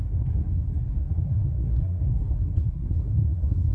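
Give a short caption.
Steady low rumble of a car driving at low speed, heard from inside the cabin: engine and tyre noise.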